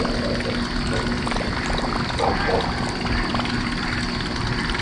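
Buzzbait being reeled across the water's surface, its blade churning with a faint, intermittent gurgle.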